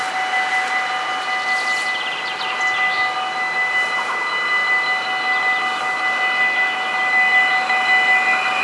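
Mechanical bells of a Dutch level crossing ringing continuously and rapidly, giving steady ringing tones while the barriers are down. A rushing noise from the approaching train grows louder over the last few seconds.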